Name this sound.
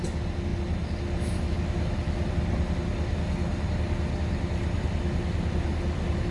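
truck engine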